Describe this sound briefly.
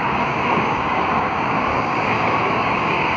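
Steady jet aircraft engine noise.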